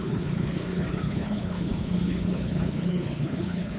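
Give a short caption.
A steady low engine drone, like a motor vehicle running some way off, slowly fading. A few faint high chirps sound over it early on.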